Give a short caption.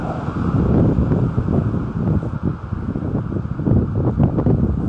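Wind buffeting the microphone: a gusty, uneven low rumble that rises and falls in loudness.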